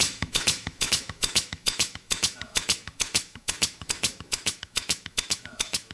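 Pneumatic upholstery stapler firing over and over, a rapid run of sharp clicks at about four a second, driving staples through the cover fabric into the wooden chair frame.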